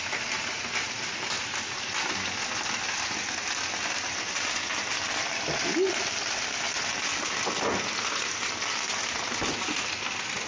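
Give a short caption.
Ladyfish fillet frying in hot oil in a skillet: a steady sizzling hiss with small crackles.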